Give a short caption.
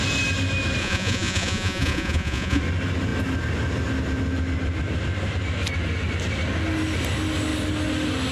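Amtrak GE P42DC diesel locomotive and its bilevel Superliner passenger cars rolling past close by, a steady loud rumble of engine and wheels on the rails.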